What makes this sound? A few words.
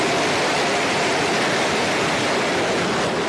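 firecrackers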